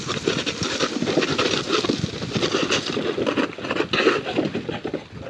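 Many piglets running over straw-bedded dirt: a dense, rapid patter of small hooves with rustling straw, thinning out near the end as the herd passes.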